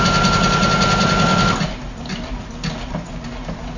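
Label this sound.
sewing machine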